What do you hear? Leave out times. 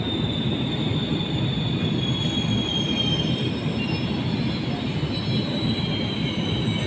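Passenger train rolling into a station and slowing nearly to a stop: a steady rumble of the cars with thin, high wheel squeal, one tone sliding slowly down in pitch.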